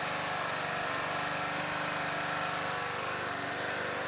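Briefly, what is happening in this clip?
Pneumatic stapler firing staples into wire lath on a wooden subfloor.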